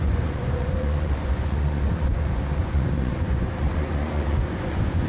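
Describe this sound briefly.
Steady low rumble of city street traffic.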